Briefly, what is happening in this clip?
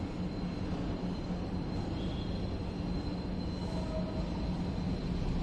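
Heavy machinery in a copper bar and rod manufacturing plant running with a steady low rumble and hum.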